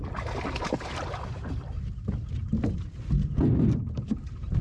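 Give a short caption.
Irregular knocks and thumps on an aluminum boat as the angler moves about the deck, over a steady low rumble.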